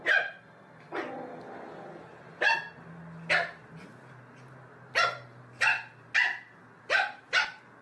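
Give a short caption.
Small dog barking in sharp, short, high-pitched barks.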